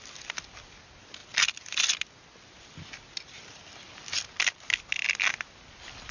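Irregular scraping, rustling and crunching as a Trac Grabber traction device's nylon strap is worked through a snowy wheel and pulled tight in its buckle, with snow crunching under the kneeling worker. The loudest bursts come about a second in and again about four seconds in, and a dull thump comes near the end.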